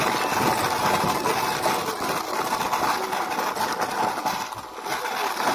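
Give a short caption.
Plastic toy dump truck pushed by hand over dirt ground, its plastic wheels rolling and rattling steadily on the soil.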